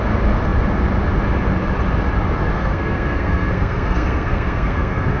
Keibelstraße, Berlin, Deutschland - downtown residential area
short walk, evening in late summer, still warm, it's dark, a short walk in Keibelstr., downtown residential area, almost no people on the street, emptyness in concrete, distant traffic hum, ventilations
(Sony PCM D50, Primo EM172)
9 September 2021, 21:30